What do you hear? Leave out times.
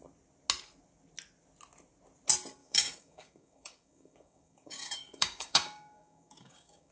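Close-up eating sounds of ramen and inari sushi: chewing and slurping of noodles, with repeated sharp clinks of chopsticks and a metal spoon against the pot.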